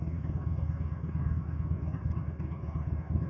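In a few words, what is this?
motorcycle engine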